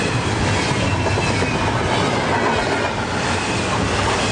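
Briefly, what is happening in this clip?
Double-stack container well cars of a freight train rolling past at about 44 mph. Steel wheels run on the rail in a steady, loud rumble, with repeated clacks as the wheel trucks go by.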